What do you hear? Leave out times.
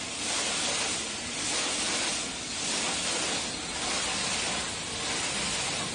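Automatic tunnel car wash heard from inside the car.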